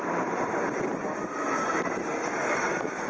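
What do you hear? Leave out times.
A metro train pulling out of the station: a steady rush of wheels on rails and running gear, with a faint rising whine from its traction motors.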